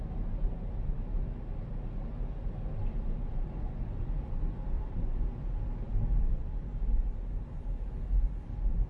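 A car driving, with a steady low rumble of road and engine noise that swells and dips a little.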